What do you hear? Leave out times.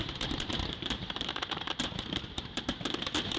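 Aerial firework shells bursting in a rapid, continuous barrage of loud bangs.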